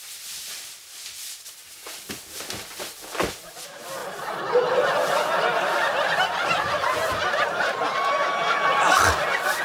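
Sitcom studio audience laughing. A faint tail of laughter with a few small knocks comes first, then a loud burst of crowd laughter about five seconds in that carries on.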